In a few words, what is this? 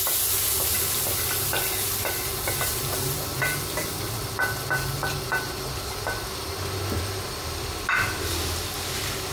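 sizzling oil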